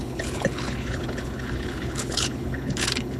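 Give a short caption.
Drink sipped through a straw from a paper cup.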